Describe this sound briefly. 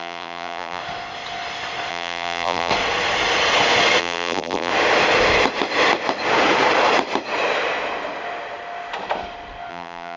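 Mizushima Rinkai Railway KiHa 30/38 diesel railcars. First the diesel engine is heard running as the train goes by at a distance.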